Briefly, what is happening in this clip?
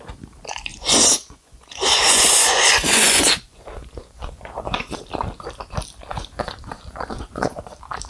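Close-miked eating of cream buldak spaghetti: steady wet chewing with small clicks, broken by a few loud noodle slurps.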